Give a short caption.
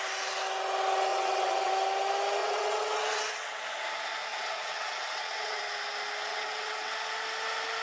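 3D-printed micro Pelton turbine and its generator spinning under a water jet: a steady whine that wavers slightly in pitch, over a constant hiss of spraying water.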